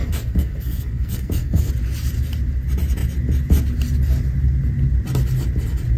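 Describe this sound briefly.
A BIC Xtra-Strong mechanical pencil with 0.9 mm lead writing on paper: faint scratching of the lead in many quick, short strokes as a word is written out by hand.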